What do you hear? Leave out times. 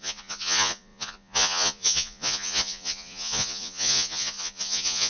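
Hockey card pack wrapper crinkling and tearing as the pack is opened and the cards are handled, in irregular crackly rustles.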